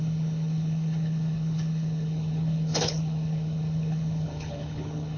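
Tractor engine and disc mower running steadily while cutting hay, a single steady drone heard from inside the tractor cab. One sharp click or knock about two and a half seconds in is the loudest sound.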